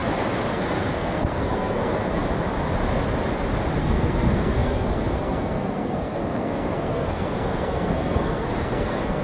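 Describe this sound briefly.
North Sea surf washing in over a shallow sandy beach, with wind buffeting the action camera's microphone.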